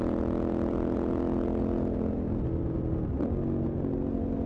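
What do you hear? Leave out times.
KTM 1190 Adventure R's V-twin engine running under way.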